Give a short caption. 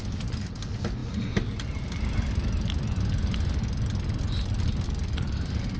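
Riding noise from a Pedego e-bike in motion: a steady low rumble of wind and tyres on the road, with scattered small clicks and rattles.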